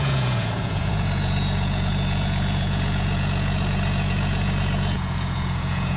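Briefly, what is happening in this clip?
International Harvester 1420 combine's diesel engine, with an aftermarket turbo and straight-piped exhaust, idling.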